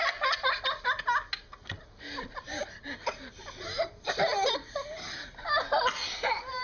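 Young girls giggling and laughing, in quick bursts at first and then more scattered.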